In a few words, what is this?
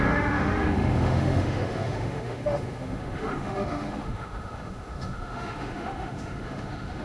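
motorcycle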